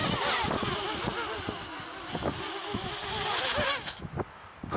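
Eachine Falcon 180 quadcopter's motors and propellers whining, the pitch wavering up and down as it wobbles in gusty wind, with wind thumping on the microphone. About four seconds in, the whine cuts off abruptly.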